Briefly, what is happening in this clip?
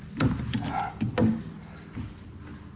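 Scattered metal knocks and clicks from hand work on a baler knotter as a part is bent and adjusted to clear the bill hook.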